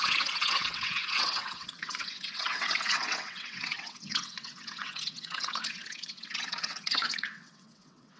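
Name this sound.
pouring water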